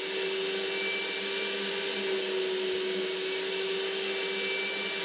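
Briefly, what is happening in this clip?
Canister vacuum cleaner running steadily as its wand nozzle is worked over fabric sofa upholstery: a constant motor whine that wavers slightly in pitch.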